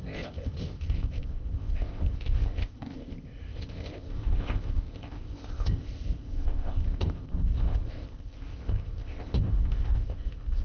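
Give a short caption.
Suzuki Jimny driving off-road: a steady low rumble with a faint engine note and frequent short knocks and rattles from the vehicle working over rough ground.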